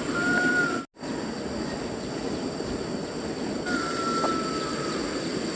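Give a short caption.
Rural outdoor ambience: insects calling steadily in two even high tones, with two short whistled bird calls.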